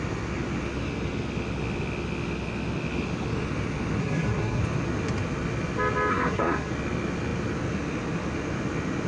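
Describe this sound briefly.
Steady engine and road noise heard inside a moving car.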